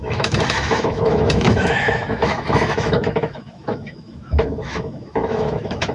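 Knocks, clatters and creaks in a small sailing-boat cabin rolling in a storm, as a cooking pot on a portable camping stove is held and shifted. There are several sharp knocks, the loudest about one and a half seconds in and near the end.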